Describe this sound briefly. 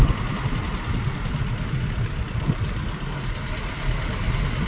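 A moving car's road noise heard from inside the cabin.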